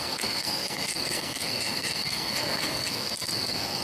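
Steady high-pitched insect chirring in the background, with a few small sharp clicks of the plastic plug and its screws being handled, the sharpest about half a second in.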